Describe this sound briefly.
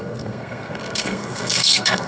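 Skateboard wheels rolling over wet stone paving.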